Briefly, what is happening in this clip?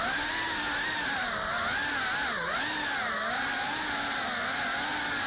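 GEPRC Cinelog 35 quadcopter's brushless motors and propellers whining at close range, the pitch wavering up and down with the throttle.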